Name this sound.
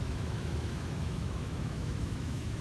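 traffic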